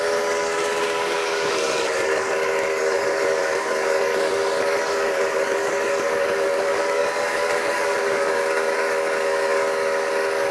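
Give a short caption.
Two-cylinder two-stroke snowmobile engine running steadily, with its coolant hoses looped and no cooler, the head near 300 degrees.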